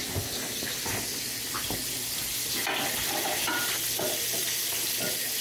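Steady faint sizzle of chicken breasts frying in oil and mushrooms cooking in butter. Light knocks and clinks come a few times, the loudest about three seconds in.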